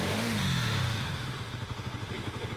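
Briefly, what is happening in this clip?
Bajaj Pulsar NS200's single-cylinder engine revving up and down over and over as the motorcycle is pushed through deep clay mud, throttle given to keep traction.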